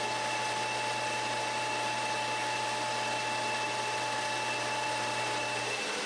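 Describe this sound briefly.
Gear-head metal lathe running at about 1,480 rpm, a steady mechanical whine with a low hum.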